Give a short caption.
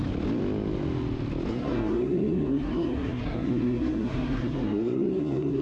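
Yamaha motocross bike's engine heard from on board, revving up and down again and again as the rider accelerates, shifts and backs off.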